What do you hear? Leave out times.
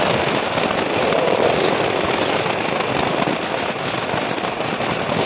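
Wind buffeting a motorcycle rider's microphone while riding, a steady crackling rush mixed with road noise.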